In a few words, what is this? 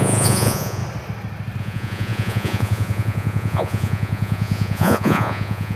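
kart engine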